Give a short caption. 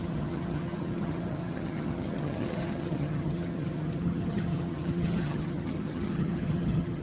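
Boat engine running steadily as a boat passes through the inlet, with wind rumbling on the microphone.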